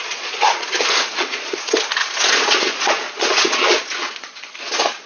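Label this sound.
plastic film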